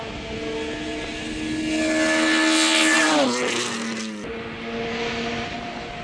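Race car's engine at high revs coming up the road and passing close by, loudest as it goes past, with its pitch dropping as it passes and then running on as it pulls away. The sound cuts off abruptly near the end.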